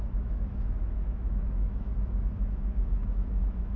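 Wind buffeting the microphone: a heavy, fluttering low rumble, with a faint steady hum underneath.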